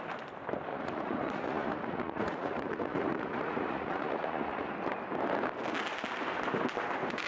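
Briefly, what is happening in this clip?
Dense, continuous barrage of consumer fireworks and firecrackers going off all around: constant crackling and sharp bangs.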